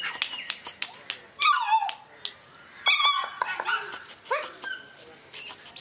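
Corgi puppies yapping and whining in short high calls, the loudest a falling yelp about two seconds in and another burst of yaps about three seconds in, with light clicks and rattles from paws on the wire pen.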